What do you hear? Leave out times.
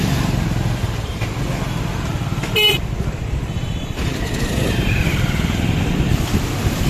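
Busy street traffic heard from a moving vehicle: a steady rumble of engines and road noise.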